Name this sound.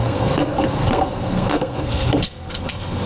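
pliers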